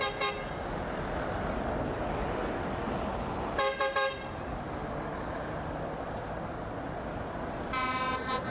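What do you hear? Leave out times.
Renault T truck's diesel engine pulling away, its pitch climbing steadily as it accelerates.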